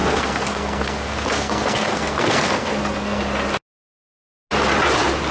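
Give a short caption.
John Deere 110 excavator demolishing a wood-frame cottage: repeated cracking, crunching and splintering of wood framing and siding as the bucket tears into the house, over the steady hum of the machine's diesel engine.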